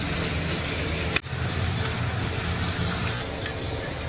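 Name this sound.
frying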